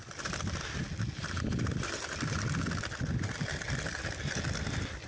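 Bicycle tyres crunching over a loose gravel track as the bike rolls along, with wind rumbling on the microphone.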